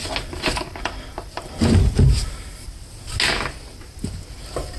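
Light clicks and knocks of a plastic gas can and its spout being handled, with a low thump about two seconds in and a sharper click about three and a half seconds in.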